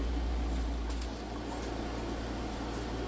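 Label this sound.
electric hum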